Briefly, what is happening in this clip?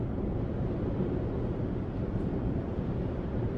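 Ratchet buckle of a load-securing strap being worked to tighten the strap over the paper reels.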